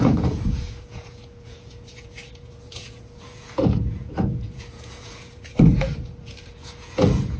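PVC pipe fittings being pushed together and handled during a dry fit: about six separate plastic knocks and clicks, the loudest about five and a half seconds in, over a faint steady hum.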